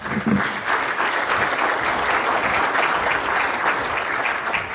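Audience applauding: a dense patter of many hands clapping that builds up just after the start and dies away near the end.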